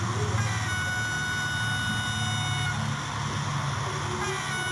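Model railway locomotive's built-in sound system sounding its horn twice: a steady blast of about two seconds, then a second blast starting near the end, over a low, steady diesel-engine hum.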